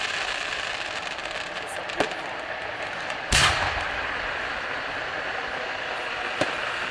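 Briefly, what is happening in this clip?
Aerial firework shells bursting overhead.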